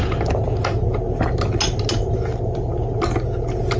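Scattered light metallic clicks and clinks, irregularly spaced, as a shift-fork and shift-rail assembly is worked into place inside a Honda B-series transmission case.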